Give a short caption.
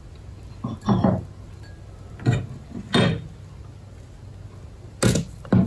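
About a dozen scattered knocks and clinks of a ladle and kitchen utensils against a soup maker's stainless steel jug, over a faint steady low hum.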